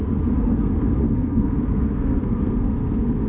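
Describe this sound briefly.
Loud, steady wind rumble buffeting the microphone of a camera on a road bicycle moving at race speed.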